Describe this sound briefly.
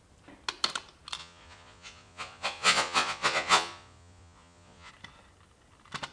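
Small hardware being handled on a tabletop: scattered clicks, taps and short scrapes of metal standoffs, screws, a hex key and a circuit-board stack against a black aluminum case.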